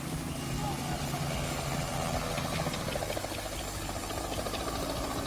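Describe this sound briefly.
Light helicopter lifting off and climbing close overhead, its rotor chopping steadily over the engine noise. It grows louder as it nears.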